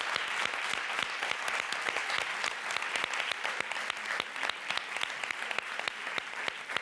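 Audience applauding, with one person's claps close to the microphone standing out sharply and evenly, about three or four a second.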